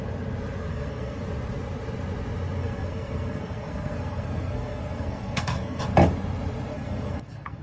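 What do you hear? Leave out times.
A pot of noodles boiling on a gas stove, with a steady low rushing noise.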